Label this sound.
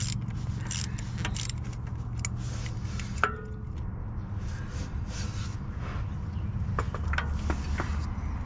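ratchet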